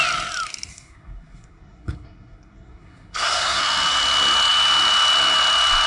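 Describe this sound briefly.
Corded electric fillet knife running with a steady high whine as it saws through a speckled trout along the backbone.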